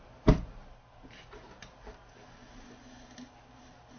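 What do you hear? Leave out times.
Rear amplifier plate and plastic port tube of a JBL LSR2325P powered speaker being worked out of the cabinet by hand: scattered clicks and knocks with light scraping.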